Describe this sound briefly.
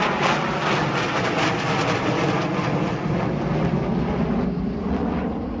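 Jet noise from a B-2 Spirit stealth bomber's four turbofan engines as it passes low overhead: a loud, steady rushing noise with a slowly sweeping, phasing tone.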